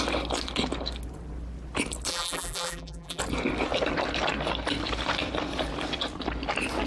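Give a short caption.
Close-miked eating of pepperoni cheese pizza: repeated bites with crunching and chewing, broken by a few short pauses.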